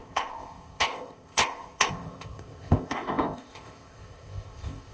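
Sharp metal-on-metal taps on the welded steel plate of an excavator boom, about one every half second for the first two and a half seconds, each with a short ring, followed by a brief clatter.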